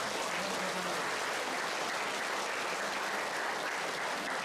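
Congregation applauding: steady, dense clapping from a large crowd that starts suddenly.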